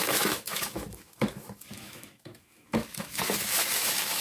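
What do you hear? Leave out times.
A cardboard shipping box being opened by hand.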